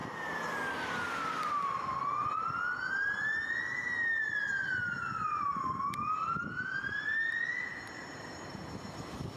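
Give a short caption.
Fire engine siren on a slow wail.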